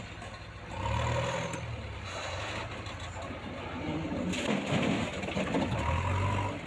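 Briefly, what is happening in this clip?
Diesel engines of a JCB backhoe loader and a Swaraj tractor running, the engine note swelling louder several times.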